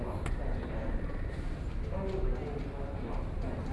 Taipei Main Station, Taiwan - walking in the Station
Follow the footsteps, From the underground MRT station to mall, Clammy cloudy, Binaural recordings, Zoom H4n+ Soundman OKM II
Zhongzheng District, Taipei City, Taiwan, 10 February 2014, ~20:00